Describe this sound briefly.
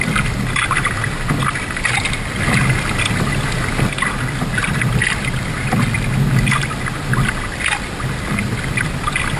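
Kayak paddling on calm water: paddle blades dipping and dripping in a run of small, irregular splashes.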